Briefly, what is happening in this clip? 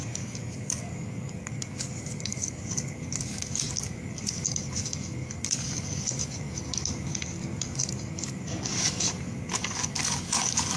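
Plastic drinking straws being handled.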